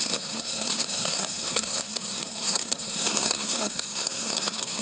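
Electric welding arc crackling and hissing steadily, with a low hum underneath.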